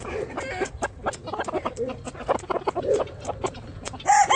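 A flock of chickens clucking and calling, with short ticks among the calls, and a much louder rooster-like call breaking in near the end.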